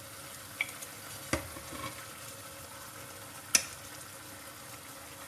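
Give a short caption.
Fish sauce and sugar mixture sizzling steadily in a frying pan as pieces of fried fish are laid into it. Occasional sharp clicks of chopsticks against the plate and pan come through.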